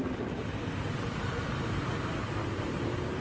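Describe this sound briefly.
Street traffic: a steady rumble of passing motor vehicles.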